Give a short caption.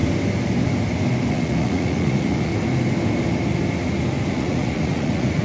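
Wood-grain heat-transfer sublimation machine for aluminium profiles running: a steady mechanical hum and whine from its motors and fans.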